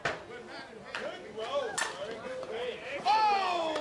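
Slowpitch softball struck by a bat: a sharp, ringing ping about two seconds in, after a couple of sharper knocks. Near the end comes a long, loud shout that falls in pitch.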